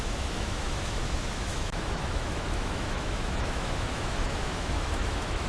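Steady rushing noise with a heavy low rumble and no distinct events: wind buffeting the microphone.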